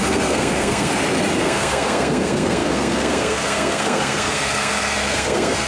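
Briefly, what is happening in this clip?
Schlüter 1500 TVL tractor's diesel engine running steadily under load as it pulls a slurry tanker across a field.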